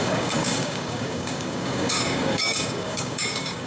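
Tableware clinking at a restaurant table: a couple of sharp clinks of dishes or utensils about half a second in, then a quick cluster of clinks in the middle, over a steady background hiss.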